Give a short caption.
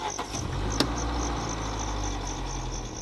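Crickets chirping in a fast, even pulse, with a low rumble underneath.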